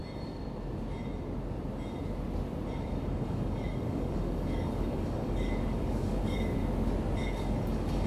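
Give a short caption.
EMD GP38-2 diesel locomotive approaching along the track and growing steadily louder.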